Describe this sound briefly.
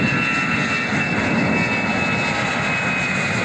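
A Fokker 100's two rear-mounted Rolls-Royce Tay turbofans at takeoff thrust as the jet rolls past down the runway.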